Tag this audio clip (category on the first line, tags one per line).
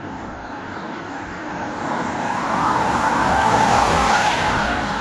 Soundscapes > Urban
field-recording
Car
Drive-by